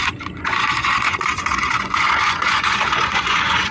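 Plastic toy tractor and dump trailer pushed by hand across a rough mat, its plastic wheels rolling steadily, with a short break about half a second in.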